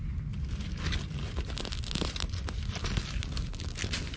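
Small campfire of dry twigs and sticks crackling, with irregular sharp pops and snaps; two louder snaps come a little after one and a half and about three seconds in.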